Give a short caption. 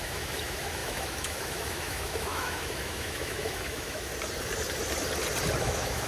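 Shallow creek water running over rocks, a steady rushing hiss.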